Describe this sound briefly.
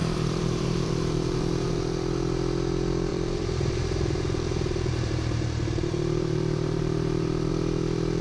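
Motorcycle engine running steadily under way, with wind rushing over the microphone.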